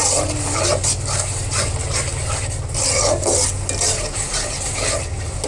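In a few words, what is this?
frying pan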